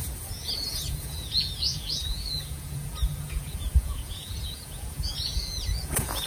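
Small birds chirping on and off, and about two-thirds of the way through a single sharp click of a golf club striking the ball on an approach shot.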